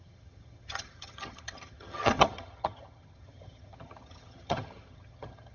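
Plastic food packaging and clear plastic refrigerator bins being handled: a few light knocks and clicks, with a louder clatter and rustle a little past two seconds in.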